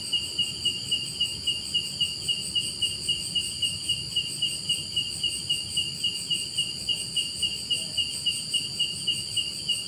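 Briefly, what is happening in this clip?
An insect singing a continuous chirp, a high tone pulsing in an even, rapid rhythm that never stops.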